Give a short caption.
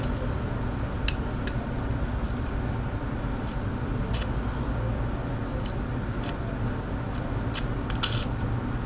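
Scattered light plastic clicks and taps from a Gerber pocket knife sharpener being turned over and handled in the fingers.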